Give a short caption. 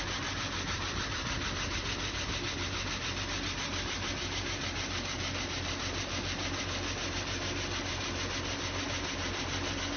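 Shelled corn pouring steadily from an auger spout into an empty metal grain trailer, a continuous loud hiss of kernels striking the trailer's floor and walls. An engine runs steadily underneath, driving the loading.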